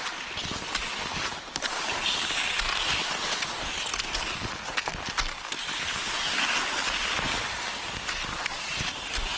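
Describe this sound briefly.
Cross-country skis sliding and scraping over a packed snow trail: a steady rough hiss that swells and eases with the strides, with occasional sharp clicks and crunches.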